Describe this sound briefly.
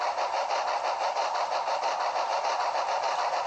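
Model train running along its track, heard up close from a camera riding on it: a steady, even rattle of wheels on rail and the running motor.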